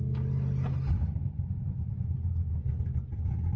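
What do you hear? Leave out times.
Cammed V8 pickup truck engines idling loudly, with the throttle revved up and back down several times.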